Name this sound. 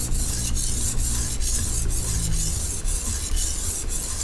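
knife sharpening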